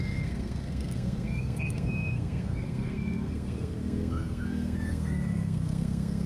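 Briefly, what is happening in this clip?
Motorcycle riding in city traffic: a steady low rumble of engine and road noise, with the surrounding cars and motorcycles.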